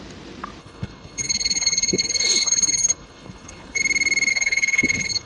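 Non-contact voltage tester pen giving two long, steady high-pitched beeps, each about a second and a half, the first starting about one and a half seconds in. The beeping signals that it detects voltage on the power cable.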